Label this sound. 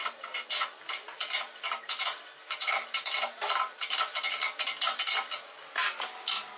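metal parts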